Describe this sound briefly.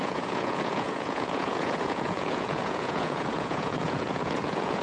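Steady rain falling.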